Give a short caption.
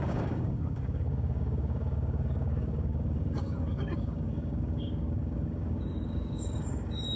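Street traffic: a steady low engine rumble.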